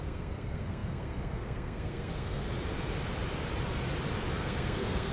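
Steady roar of Gullfoss waterfall, the river crashing into its gorge, heard close up with wind rumbling on the microphone.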